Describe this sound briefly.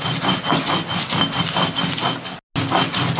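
Stone roller grinding roasted spices on a granite grinding slab (Sri Lankan miris gala).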